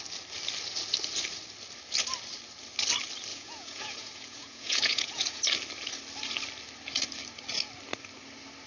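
Irregular sharp rustles and clicks, about six in all, the loudest near the middle, with a few faint short squeaks between them.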